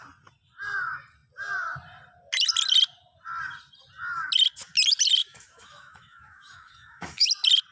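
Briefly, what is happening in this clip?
Fischer's lovebird calling.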